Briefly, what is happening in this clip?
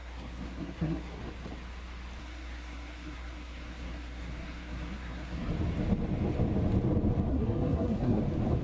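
Steady rain falling.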